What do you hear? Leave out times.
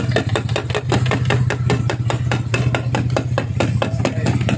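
A small engine running steadily at idle.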